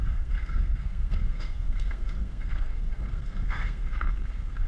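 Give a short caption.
Low rumble of wind buffeting a helmet-mounted action camera's microphone, with scattered light clicks and knocks.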